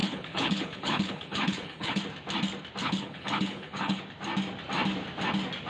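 Slow-speed horizontal 35 HP desi 'Kala' diesel engine, a large single-cylinder engine, running at about 275 RPM with a steady beat of about two firing strokes a second.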